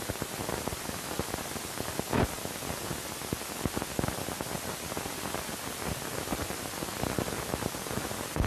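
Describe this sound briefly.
Surface noise of an old optical film soundtrack with nothing recorded on it: a steady hiss with irregular sharp pops and clicks, a few of them louder than the rest, from dust and scratches on the film.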